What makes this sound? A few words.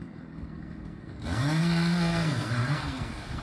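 chainsaw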